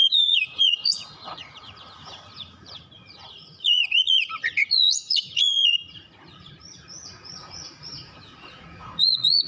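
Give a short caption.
Oriental magpie-robin (kacer) singing.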